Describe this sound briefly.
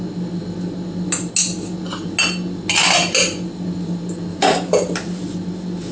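Stainless-steel kitchenware clinking and clattering: a steel spoon and steel bowls and containers being knocked together and set down on the counter.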